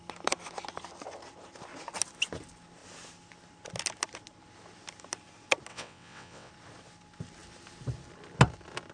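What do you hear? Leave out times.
Footsteps and scattered knocks and clicks on a boat deck as someone moves about the boat.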